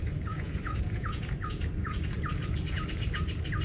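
A bird calls a rapid, even series of short falling notes, about three or four a second, over the steady high drone of insects.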